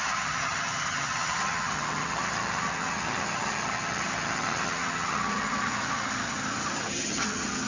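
Ford F-250 diesel pickup doing a burnout: the engine is held at high revs while the rear tyres spin on pavement with a steady hiss. Revs step up about two-thirds of the way in, dip and rise briefly near the end, then hold high.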